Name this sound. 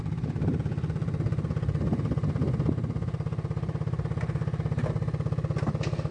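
go-kart engine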